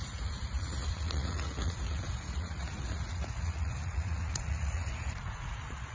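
Wood fire crackling and a whole stone bass sizzling on the grill above it: a steady hiss with scattered small pops, one sharper pop about four and a half seconds in, over a low rumble.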